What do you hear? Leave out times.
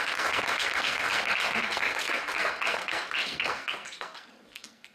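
Audience applauding.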